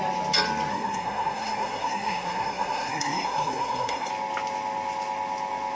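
Steady machine hum of a few fixed tones with a fast, faint ticking running through it, and a couple of light clicks early on; the sound cuts off just before the end.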